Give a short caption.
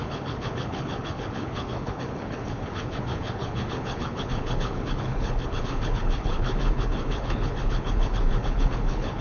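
A thin hand tool scraping and rubbing on a small metal workpiece.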